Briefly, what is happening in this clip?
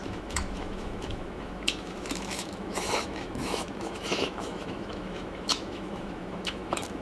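Chewing and biting into pounded salad with blanched shrimp and crisp raw lettuce leaves: a run of irregular sharp crunches and wet chewing, with now and then a spoon clinking against the metal bowl.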